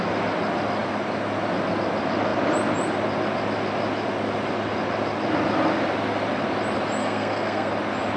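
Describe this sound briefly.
Steady outdoor rumble of passing vehicle traffic.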